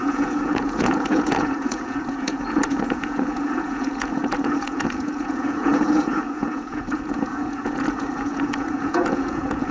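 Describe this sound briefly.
Mountain bike rolling downhill on a dirt trail strewn with dry leaves: a steady rumble of tyres and wind, broken all the way through by quick clicks and knocks as the bike rattles over bumps.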